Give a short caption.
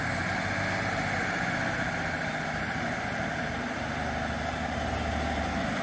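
Class 150 Sprinter diesel multiple unit's underfloor diesel engines throttling up as the train pulls away from the platform.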